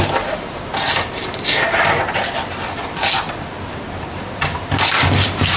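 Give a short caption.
Irregular clicks, clatters and scrapes of an LG 22LD310 LCD TV being taken apart by hand: its sheet-metal chassis is lifted and shifted and its cable connectors are pulled loose.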